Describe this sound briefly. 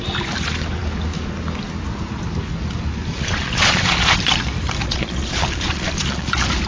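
Water splashing and trickling in several short bursts, over a steady low engine hum.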